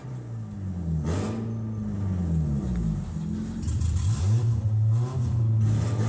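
Several car engines revving over and over, their pitch rising and falling and overlapping one another.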